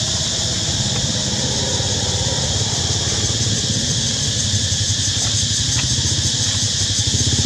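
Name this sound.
vehicle engine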